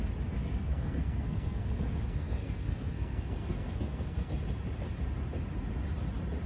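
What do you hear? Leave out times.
Norfolk Southern freight train rolling steadily past at close range, with a continuous heavy rumble and steel wheels clicking over the rail joints.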